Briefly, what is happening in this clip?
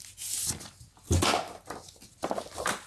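A comic book being opened and handled by hand: paper rustling and crinkling in several short bursts.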